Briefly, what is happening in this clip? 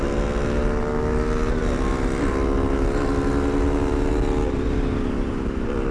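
BMW G310RR's single-cylinder engine running under way.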